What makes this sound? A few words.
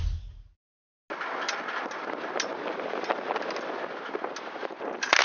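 whoosh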